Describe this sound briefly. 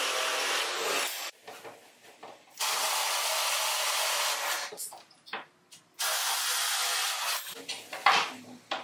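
Milwaukee M18 cordless drill driving a hole saw through plywood, guided by a homemade hole saw guide, in four steady cutting runs of falling length with short pauses between.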